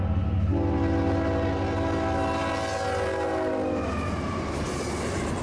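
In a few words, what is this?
freight train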